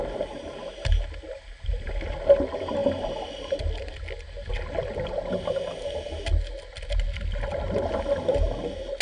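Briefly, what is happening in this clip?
Underwater sound of a Stanley CS-06 hydraulic chainsaw cutting a wooden piling.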